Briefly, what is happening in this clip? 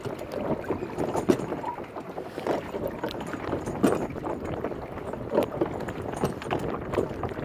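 Water sloshing with small, irregular splashes as a hand moves a fish about at the surface.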